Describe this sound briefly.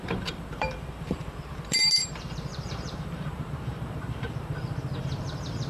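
Metal clinks and knocks from a Maruti front disc-brake caliper and its bolts and tools being handled as the caliper is freed and removed.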